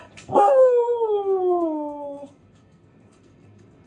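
Siberian husky giving one long 'awoo' howl: it rises sharply about half a second in, then slides slowly down in pitch for about two seconds before stopping.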